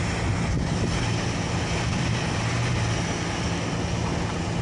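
Jeep Wrangler engine running at steady revs while its rear wheels spin in deep snow. The two-wheel-drive Jeep is short of traction and struggling to climb.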